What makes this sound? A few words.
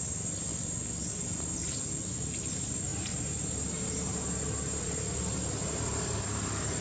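insect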